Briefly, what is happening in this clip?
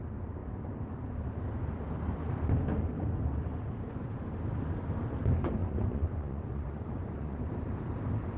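Aerial fireworks shells bursting.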